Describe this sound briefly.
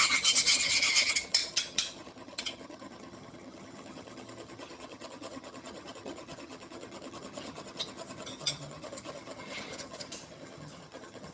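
Rasping of a monk's ridged metal sand-funnel (chak-pur) being grated with a metal scraper, which makes the coloured sand trickle onto a sand mandala.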